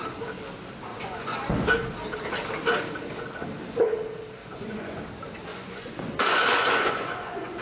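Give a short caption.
Loaded barbell knocking and clanking during a heavy bench press set.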